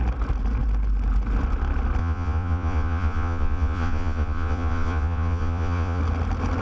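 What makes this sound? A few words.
kart engine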